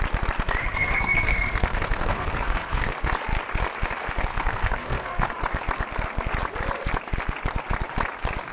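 Audience applauding, with one high call rising above the clapping about half a second in; the applause thins and fades over the last couple of seconds.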